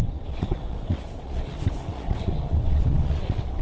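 Wind buffeting the camera's microphone outdoors, a steady low rumble with a few faint knocks.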